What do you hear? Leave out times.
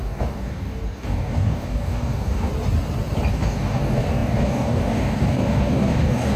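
Express train running, heard from an open coach door.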